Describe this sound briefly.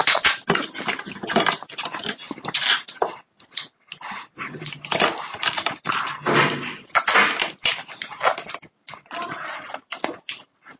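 Close-miked eating of a fried fish head by hand: irregular bursts of wet chewing, lip smacking and crackly crunching, with fingers pulling the head apart between mouthfuls.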